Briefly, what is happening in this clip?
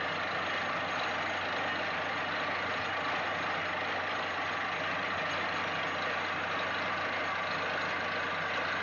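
Truck-mounted borewell drilling rig running steadily, its engine and air compressor driving the drill while water and rock cuttings are blown up out of the bore. A loud, even machine din with a steady high whine running through it.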